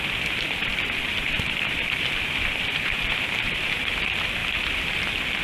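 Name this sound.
rain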